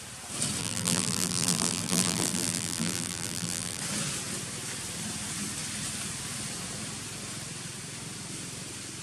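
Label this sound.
engine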